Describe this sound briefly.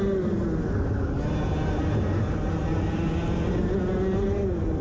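Onboard sound of a 125cc two-stroke TAG racing kart engine at racing speed.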